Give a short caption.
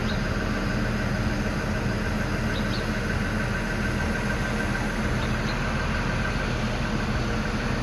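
Steady city street traffic: car, van and bus engines running along the street.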